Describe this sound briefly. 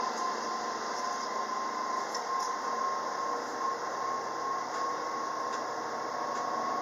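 Inside an MRT300 diesel railcar under way: a steady whine from the drive slowly rising in pitch as the car gathers speed, over the running noise of wheels on rail.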